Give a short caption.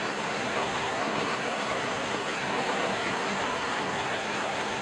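Rain-swollen floodwater rushing fast down a narrow channel: a steady, unbroken rush of churning water.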